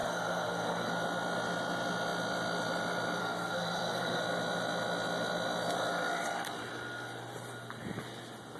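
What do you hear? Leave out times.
Steady electrical hum with a whirring noise underneath, broken by a few faint clicks.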